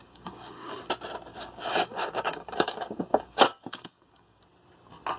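Handling noise from a Pokémon card tin with a clear plastic insert: scattered clicks, scrapes and plastic crinkling as it is turned and gripped. The sound drops out for about a second after about four seconds, then a few more clicks follow.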